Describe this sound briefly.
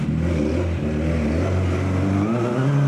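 Lada rally car's four-cylinder engine revving hard on a gravel stage, its pitch repeatedly climbing and dropping as it shifts gears and lifts for corners, over several passes.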